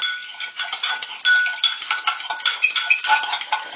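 A metal fork beating a raw egg in a ceramic mug: rapid clinks of the tines against the inside of the mug, with the mug ringing under the strokes.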